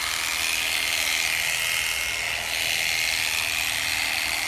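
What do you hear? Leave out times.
Electric shearing handpiece running with a steady high whine as its comb and cutter clip through long fleece.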